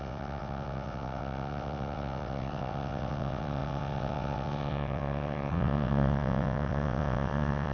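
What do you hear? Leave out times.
Massey Ferguson 385 tractor's four-cylinder diesel engine running hard under heavy load, hauling a trolley piled with sugarcane.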